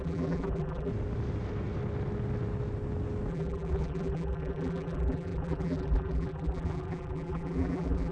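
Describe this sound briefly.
Small single-cylinder underbone motorcycle engine held at steady high revs at road speed, with wind noise over the microphone.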